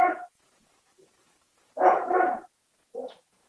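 A dog barking in short bursts: one bark, then a quick double bark about one and a half seconds in, and a shorter bark near the end.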